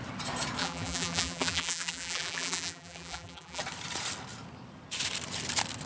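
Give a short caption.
Dry reed stalks crunching and snapping in irregular bursts as they are broken and laid by gloved hands onto a small fire in a metal fire box.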